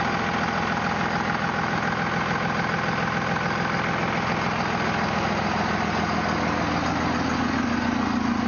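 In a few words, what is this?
diesel engine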